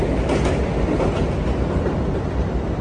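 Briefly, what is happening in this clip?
Subway train running over an elevated steel trestle.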